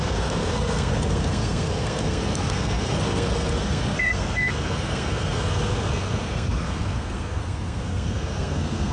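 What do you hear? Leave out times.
Steady low rumble of vehicle traffic.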